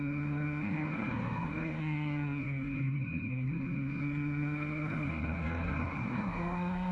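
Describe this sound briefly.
YCF 125cc four-stroke pit bike engine heard from onboard at racing speed. The engine note rises under acceleration and falls when slowing for corners, with several sudden jumps in pitch at gear changes.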